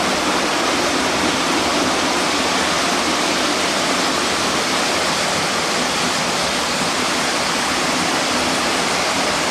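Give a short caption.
Model railway train, a Class 50 diesel locomotive hauling a rake of coaches, running along the track with a steady rushing rumble of wheels and motor.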